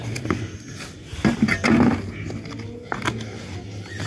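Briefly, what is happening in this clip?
Handling clatter of a plastic bucket feeder and a sheet-metal scoop.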